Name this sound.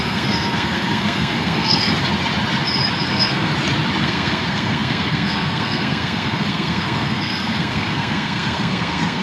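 freight train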